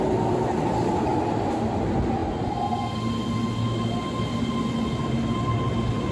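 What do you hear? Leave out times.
Keihan electric train running along an underground station platform.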